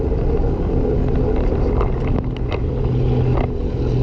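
Wind rushing over the microphone of a bicycle-mounted camera while riding, a steady low rumble with a faint drone under it. A few sharp clicks, likely the bike rattling over the lane surface, come in the middle.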